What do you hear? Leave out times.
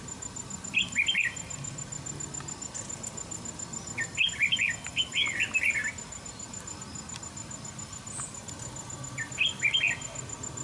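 Red-whiskered bulbuls singing.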